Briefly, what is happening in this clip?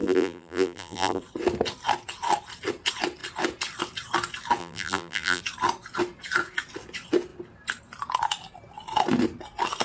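Hard ice cubes dusted with matcha powder being bitten and crunched in the mouth, close up, with one sharp crunch after another.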